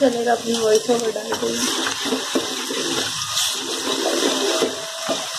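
Sliced onions and ginger-garlic paste frying in hot oil, sizzling steadily, while a slotted metal spoon stirs them and clicks against the metal pot.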